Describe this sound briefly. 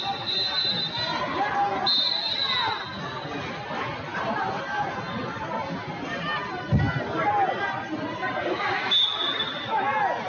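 Referee's whistle blasts over a wrestling hall full of overlapping voices.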